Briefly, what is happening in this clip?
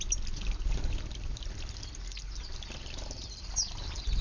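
Water trickling and splashing in a shallow pool as European goldfinches bathe, swelling several times, with short thin high chirps from the finches throughout.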